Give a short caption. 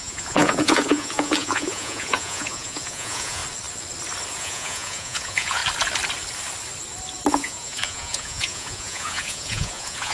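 Hands sloshing and splashing in shallow muddy water while groping for fish, in irregular bursts.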